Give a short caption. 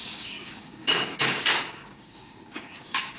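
Dishes clinking and knocking at a kitchen sink as plates are washed and handled. There is a series of sharp clinks.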